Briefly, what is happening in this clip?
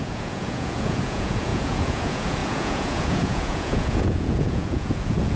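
Steady rush of churning whitewater from a large breaking river wave, with wind buffeting the microphone in uneven gusts.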